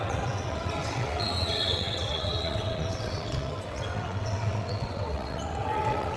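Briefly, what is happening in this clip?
A basketball bouncing on a hardwood gym floor among players' and spectators' voices, echoing in a large gym.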